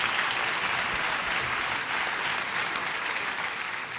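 Audience applauding, fading gradually near the end.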